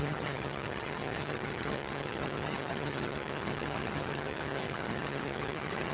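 Footsteps of a large pack of runners on a tarmac road: a dense, steady patter of many shoes, growing a little louder as the pack passes close.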